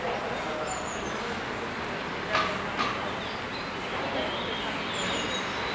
L'Aquila, Villa Comunale - 2017-05-22 09-Villa Comunale
L'Aquila AQ, Italy, 22 May 2017, 15:57